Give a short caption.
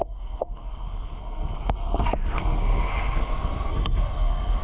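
Muffled gurgling and sloshing of pool water around a camera held just under the surface of a cenote, with a low rumble and scattered clicks and knocks.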